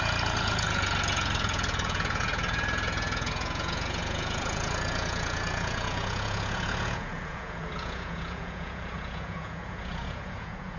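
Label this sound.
tractor engine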